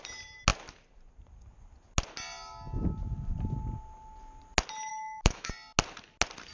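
A string of pistol shots fired at steel plate targets, about ten shots at uneven spacing with a quick run near the end. Hits answer with the metallic clang and ring of the steel plates, some ringing on for a second or more.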